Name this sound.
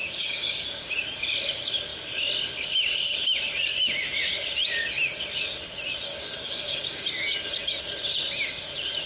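birds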